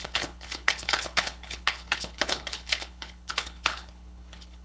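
A deck of cards being shuffled hand over hand: a quick run of soft card flicks and slaps that thins out about three and a half seconds in.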